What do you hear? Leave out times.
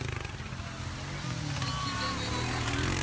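ATV engines running steadily in shallow river water, with water splashing around the quads.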